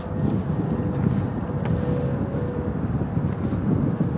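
Jet engines of a Boeing 767-400 on final approach to land, a steady low rumble that grows louder about half a second in, with a faint steady hum above it.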